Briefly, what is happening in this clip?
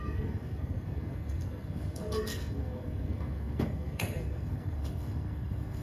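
Tableware clinking.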